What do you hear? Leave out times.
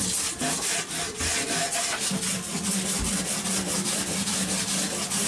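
Rapid, continuous scraping of an old wooden beam with a hand tool, stripping away its crumbling, dusty surface wood, with a steady low hum underneath.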